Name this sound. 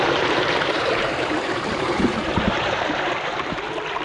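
stream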